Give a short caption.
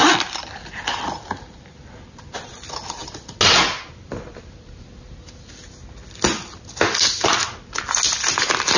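Crinkling and rustling of a thin plastic piping bag as it is squeezed and peeled off soft clay, with squelches of the clay and slime.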